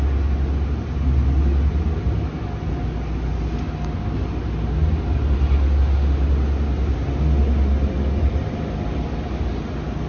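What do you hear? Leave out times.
Automatic car wash tunnel heard from inside the car: water and soap spraying over the windshield and body as a steady hiss.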